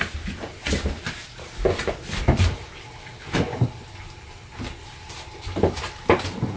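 Scattered light knocks and clicks of someone moving about a kitchen, opening a refrigerator and handling things inside it. A faint steady tone comes in about five and a half seconds in, once the fridge is open.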